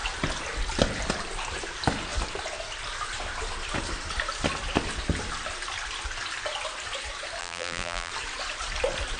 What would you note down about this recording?
Marche vers la sortie dans la grotte de Banges, changement permanent de l'acoustique suivant la forme des lieux.